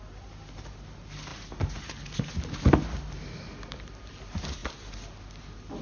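Scattered soft thumps and rustling of clothing from a baby monkey clambering about on a person's lap while the camera is jostled. The loudest thump comes about two and a half seconds in.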